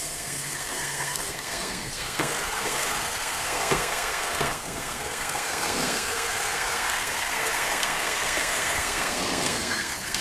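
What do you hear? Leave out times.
Water running from a kitchen sink sprayer into a stainless steel sink while a long bristle brush scrubs the bore of a freshly machined two-stroke cylinder. The water makes a steady rush that swells and dips as the brush and part move through the stream.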